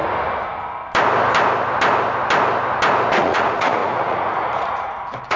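Taurus PT738 TCP .380 ACP pocket pistol firing a string of about eight shots, roughly two a second, starting about a second in, with one more shot near the end. Each report rings on in the echo of an indoor range.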